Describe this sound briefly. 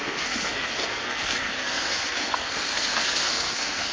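Steady rush of running fountain water, an even hiss without distinct splashes.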